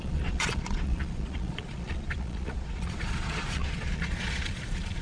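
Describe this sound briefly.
A person biting and chewing crispy fried chicken, with scattered sharp crunches of the crust, over a steady low rumble in the car cabin.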